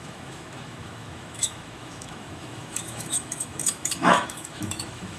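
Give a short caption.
Scattered light clicks and taps of kitchenware while beaten eggs are poured over the torta mixture in a plastic container.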